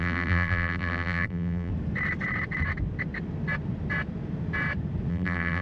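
Garbled, tinny bursts of two-way radio transmission from an emergency scanner, coming and going irregularly with a long burst at the start and a run of short blips in the middle. Under them runs the steady low road noise of a car driving on the freeway.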